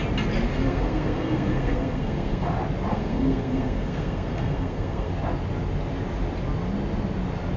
大仁街, Tamsui Dist., New Taipei City - wind
typhoon, Gale
Zoom H2n MS+XY
New Taipei City, Taiwan, 8 August 2015, ~16:00